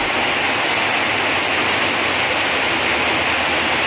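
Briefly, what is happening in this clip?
Steady hiss of rain falling on a wet road and roadside trees.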